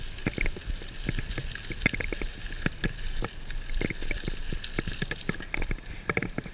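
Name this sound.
bicycle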